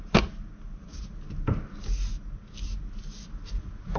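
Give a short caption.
Hands working on parts in a car's cockpit.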